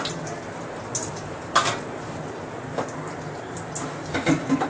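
Cooking oil heating in an aluminium kadai on a gas burner, giving scattered small pops and crackles over a steady low hum, with a short cluster of pops near the end.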